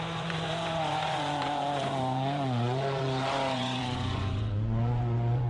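Engine of a lifted hatchback mud car running hard under load, its pitch rising and falling several times as the throttle is worked over rough ground.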